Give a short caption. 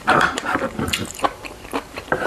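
Close-up chewing of a large mouthful of razor clam meat.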